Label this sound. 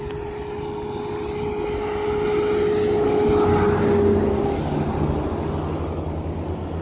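road traffic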